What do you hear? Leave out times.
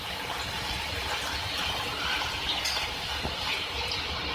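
Puri deep-frying in hot oil in a steel pan: a steady sizzle, with a few light clicks of the spatula against the pan as the puri is turned and pressed.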